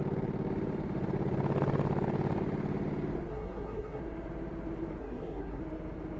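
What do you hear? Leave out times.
Stock 2021 Honda Africa Twin 1100 DCT's parallel-twin engine, heard from the rider's seat on the move.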